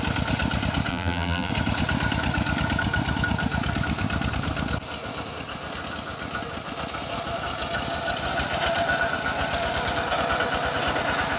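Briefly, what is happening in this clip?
Kubota two-wheel walking tractor's single-cylinder diesel engine running steadily under load, pulling a disc plough through wet paddy mud.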